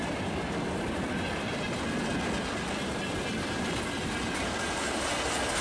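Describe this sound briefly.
ČME3M diesel shunting locomotive passing close.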